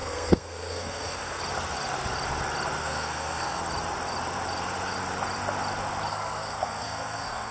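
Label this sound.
insects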